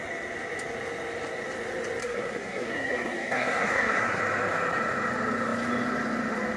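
Large-scale garden model diesel locomotive running past with its freight cars: a steady mechanical whine and hum that turns louder about three seconds in as the locomotive comes close.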